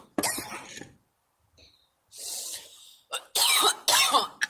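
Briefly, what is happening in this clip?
A woman coughing hard from bong smoke: a fit of about four coughs, a deep breath.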